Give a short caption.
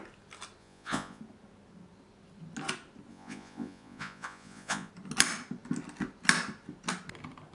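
Hands unwrapping a roll of 35 mm film and loading it into a Voigtländer Vitoret camera.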